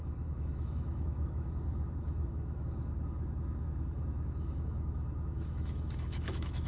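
A steady low engine rumble runs throughout, typical of a car idling. About three-quarters of the way in, a coin starts scraping the coating off a scratch-off lottery ticket in quick strokes.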